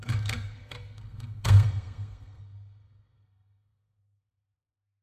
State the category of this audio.
Sound effects > Other